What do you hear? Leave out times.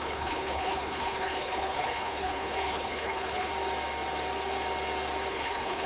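MTZ 820.2 tractor's diesel engine running steadily under load while pulling a tined cultivator through the soil, with a steady whine on top.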